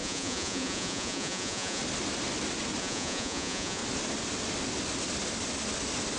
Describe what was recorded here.
sitting at the lake and listening to white noises of reeds